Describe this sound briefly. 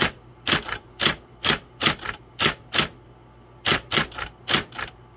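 Brother Correct-O-Ball XL-I electric ball typewriter typing.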